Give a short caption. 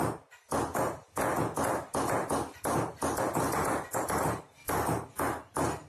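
Hand hammers striking steel chisels into a brass sheet as several craftsmen engrave it.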